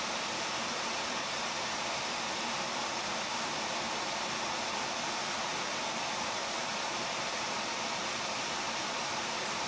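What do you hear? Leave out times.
Steady airflow noise of a biological safety cabinet's blower fan.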